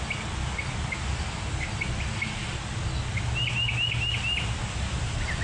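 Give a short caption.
Wind rumbling on the microphone.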